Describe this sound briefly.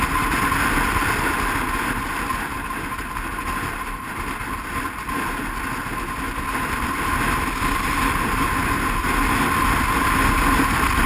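Motorcycle riding noise at highway speed.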